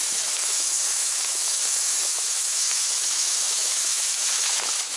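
Dense, continuous rustling and crackling of tall marsh grass and reeds as someone pushes through them on foot. It cuts off abruptly at the end.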